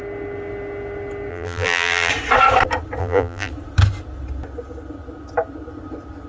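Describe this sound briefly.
Hands handling the hard plastic parts of an egg incubator.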